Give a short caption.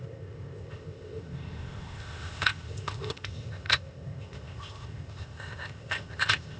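Small carbide milling inserts and their hard plastic case clicking and tapping as they are handled, with about seven sharp clicks scattered through, over a steady low hum.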